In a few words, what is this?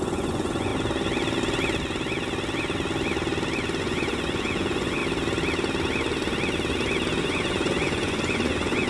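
girder launcher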